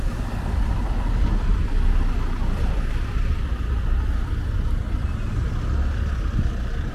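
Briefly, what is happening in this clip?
Road traffic rumble, steady and low.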